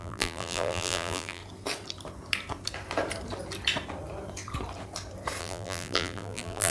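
Close-miked chewing and lip-smacking of people eating with their hands: a run of short, wet clicks and smacks, with a louder burst of mouth noise near the end.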